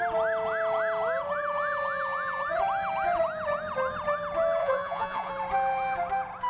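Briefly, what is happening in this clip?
Fire truck sirens sounding. One siren tone slowly falls in pitch with a few brief rises.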